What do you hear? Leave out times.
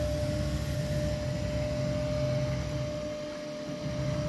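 Knife grinding machine sharpening a steel guillotine paper-cutter blade: a steady motor hum with a constant whine over a low rumble as the grinding head travels along the blade.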